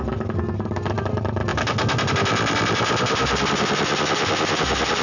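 Suzuki Raider 150 engine running with an aftermarket slip-on exhaust, firing a rapid, continuous string of backfire pops from the pipe. The popping comes from an ignition interrupter relay cutting the spark.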